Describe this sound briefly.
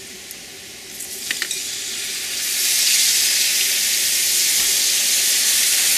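Water poured into a hot pot of browning gar fish meatballs and gravy.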